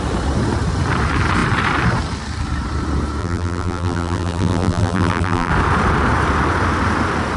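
Motorcycle running at road speed with rushing wind and road noise on the phone's microphone. The hiss swells briefly about one and a half seconds in and again for most of the second half.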